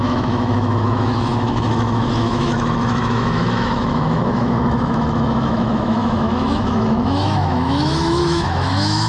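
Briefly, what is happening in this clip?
Drift car's engine held at steady high revs as it slides with its rear tyres spinning on the tarmac.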